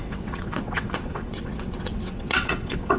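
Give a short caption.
Close-up eating sounds: chewing and mouth sounds of someone eating an omelet, with a metal fork clinking and scraping on a ceramic plate in scattered sharp clicks.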